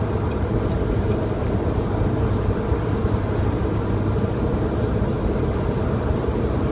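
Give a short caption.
Steady car cabin road and engine noise while cruising at about 120 km/h.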